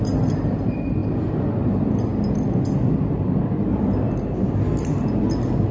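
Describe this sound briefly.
Soft handling of knitted wool fabric and yarn while a seam is hand-sewn with a needle, with scattered small sharp clicks, about nine in all, over a steady low background noise.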